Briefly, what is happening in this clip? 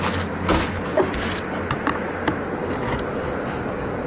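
Handling noise from a trading-card hobby box being unwrapped and cut open on a table: scattered clicks, scrapes and knocks of the box and wrapping.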